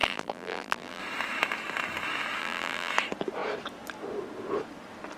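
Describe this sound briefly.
Mouth-to-lung draws on a Joyetech Exceed Edge pod vape.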